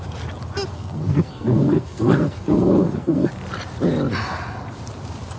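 Golden retriever puppies play-growling as they wrestle: about six short, low growls in quick succession, starting about a second in.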